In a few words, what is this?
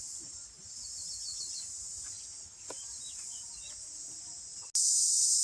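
water pouring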